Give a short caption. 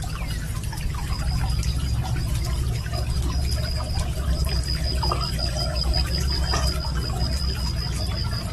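Creek water trickling and sloshing as something is washed by hand at the water's edge.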